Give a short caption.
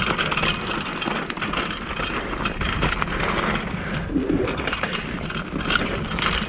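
Mountain bike rolling fast over rough, rocky, dry trail: steady tyre rumble with a constant rattle of small knocks and clicks from the bike over the chunky ground.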